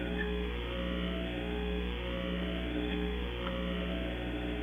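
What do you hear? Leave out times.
Steady electrical mains hum at a very low level.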